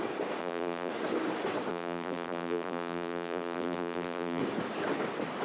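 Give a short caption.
Vintage railway coach running along the line, its wheels clicking over rail joints over a steady rumble of running gear.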